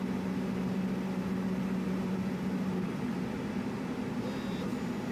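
Laser cutter humming steadily with its fans running, ready to cut. A low drone in the hum drops out about three seconds in, and a short faint high tone comes near the end.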